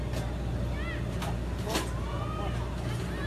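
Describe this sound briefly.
Steady low mechanical hum, with distant voices and a few sharp clicks.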